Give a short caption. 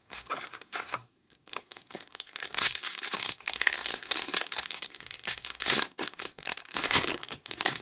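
Foil wrapper of a Topps baseball-card pack being torn open and crinkled.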